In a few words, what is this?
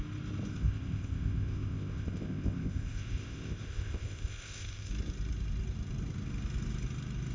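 lawn mower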